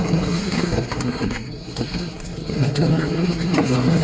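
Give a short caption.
1/10-scale RC crawler trucks with electric motors crawling over mud and rocks.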